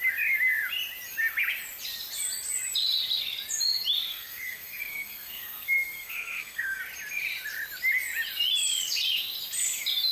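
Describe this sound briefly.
Several birds chirping and singing at once: many short, high calls overlapping one another, with brief lulls.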